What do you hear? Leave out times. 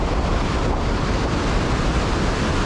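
Ocean surf breaking and washing up the sand, with wind buffeting the microphone as a steady low rumble.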